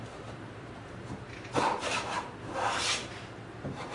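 Block plane being pushed along the rough-sawn edge of a wooden board, taking down the high spots. A few strokes start a little under halfway in; the first begins sharply and is the loudest.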